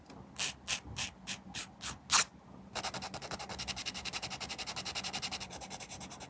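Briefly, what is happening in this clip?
Sanding plastic model-kit parts, abrasive rubbing against plastic.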